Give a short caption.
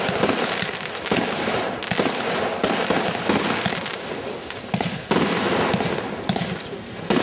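Fireworks display going off in rapid succession.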